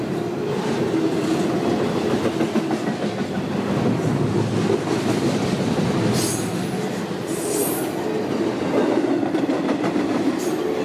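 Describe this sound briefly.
Union Pacific freight train cars rolling past, a steady loud rumble and clatter of wheels on the rails. A few brief high squeals from the wheels rise over it now and then.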